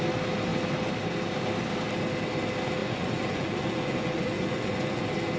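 John Deere combine harvester running steadily while threshing barley, with a constant whine over the engine and machinery noise. The machine is taking in the green straw without labouring.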